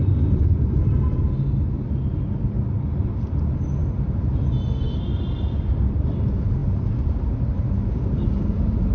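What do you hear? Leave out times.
Steady low rumble of a car's engine and tyres on the road, heard from inside the cabin while driving in city traffic.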